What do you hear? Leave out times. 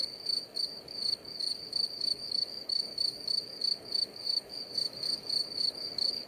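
Cricket chirping: a high, rapidly pulsing trill.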